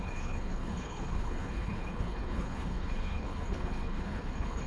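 Steady low rumble of a motor vehicle engine on the street, with a faint high-pitched whine that comes and goes above it.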